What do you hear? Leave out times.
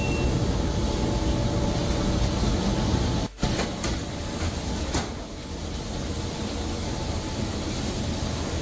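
Steady running noise of food-processing plant machinery and conveyors.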